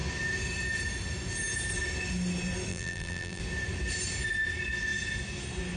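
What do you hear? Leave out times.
Tank cars of a long freight train rolling past on a tight curve: a steady low rumble of steel wheels on rail, with wheel squeal at several high pitches that comes and goes.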